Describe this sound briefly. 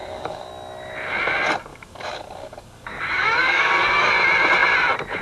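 Geared electric motors of a radio-controlled toy Linde forklift whining in several bursts, the pitch sliding up and down as it speeds up and slows.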